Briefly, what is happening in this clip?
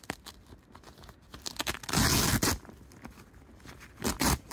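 Tent being pitched in snow: irregular bursts of rustling, scraping and crunching as the gear is handled.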